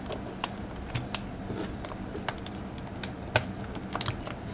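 Irregular light clicks and taps of an HHKB Pro2 keyboard being handled and set down on a desk mat, the loudest about three and a half seconds in.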